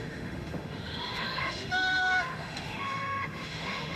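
A voice calling out in a few drawn-out, held shouts, over a steady outdoor background noise.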